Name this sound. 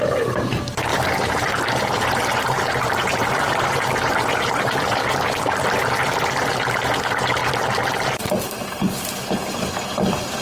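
simmering stew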